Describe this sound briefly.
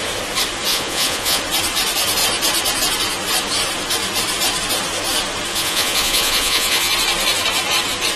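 Paper blending stump (estompe) rubbing over graphite pencil strokes on drawing paper, blending the shading: a faint, scratchy rustle of many short back-and-forth strokes.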